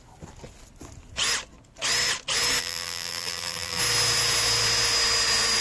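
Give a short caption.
Power drill boring a long auger bit down through a timber railway sleeper.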